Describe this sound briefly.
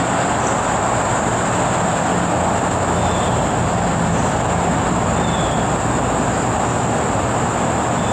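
Insects trilling steadily at a high pitch over a steady hiss of background noise.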